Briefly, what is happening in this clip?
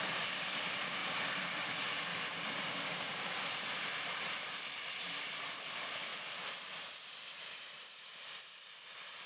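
Steam locomotive and its train of coaches passing, with a loud steady hiss of steam over the running rumble.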